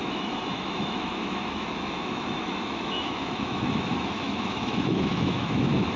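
Classic ICF electric multiple unit suburban train running, a steady whooshing rumble, with wind buffeting the microphone in louder gusts about four and a half seconds in.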